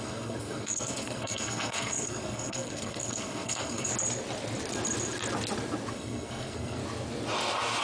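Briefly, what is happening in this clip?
Two ferrets play-fighting on a bath mat and tile floor: scuffling with many sharp clicks, and a thin high squeak that comes and goes.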